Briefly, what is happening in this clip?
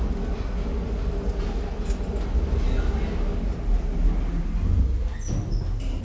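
Schindler hydraulic elevator running.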